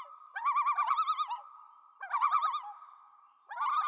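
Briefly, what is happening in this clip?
An animal calling: two long, steady pitched calls, each rising slightly in pitch.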